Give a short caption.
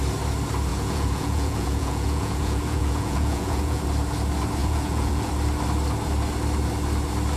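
A tractor engine driving a five-fan paddy thresher, running steadily with a constant low drone and a steady hum over it.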